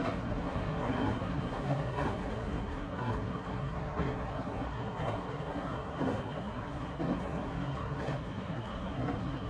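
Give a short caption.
Train running on the rails, a steady running noise with occasional clacks from the wheels over the track.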